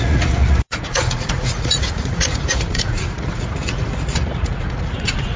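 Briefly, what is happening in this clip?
Steel hand tools clinking and tapping against the steel sprocket and hub of a Komatsu D155A bulldozer's final drive during reassembly, with a steady low machine rumble under the first part.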